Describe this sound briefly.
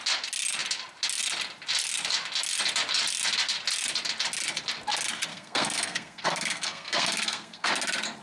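Ratchet chain load binder being worked to tighten a load chain: its pawl clicks in bursts as the handle is swung back and forth.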